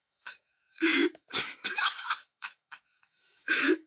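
A person laughing hard without words, in a string of short, breathy, cough-like bursts, with a short pause before a loud burst near the end.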